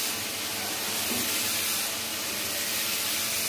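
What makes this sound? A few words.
lathe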